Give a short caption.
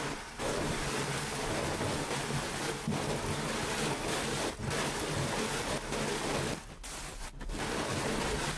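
Lump charcoal tumbling and rattling inside a hand-turned wooden tumbler, sifting through the wire mesh screens and falling onto plastic tarps.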